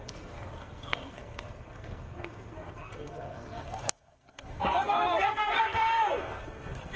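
A single sharp crack of a bat meeting a baseball about four seconds in, followed by loud shouting voices for about a second and a half. Another click and more yelling come near the end, over a steady outdoor murmur.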